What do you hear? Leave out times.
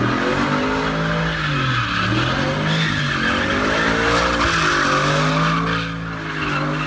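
Pickup truck doing donuts.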